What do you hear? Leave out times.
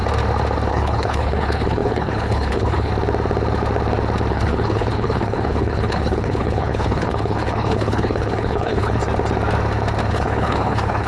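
Cessna 172N's four-cylinder Lycoming piston engine and propeller running steadily at low taxi power, a low drone.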